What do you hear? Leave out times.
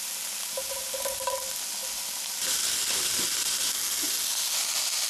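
Sliced vegetables sizzling in hot oil in a cast-iron frying pan as they are stirred.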